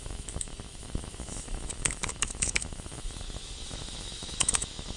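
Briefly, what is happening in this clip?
Computer keyboard keystrokes.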